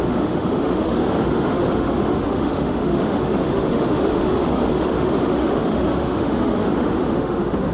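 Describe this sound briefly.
Twin-engine RC plane in flight, heard from its onboard camera: the propellers' steady drone over a dense rush of air.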